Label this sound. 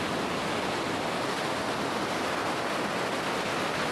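rushing noise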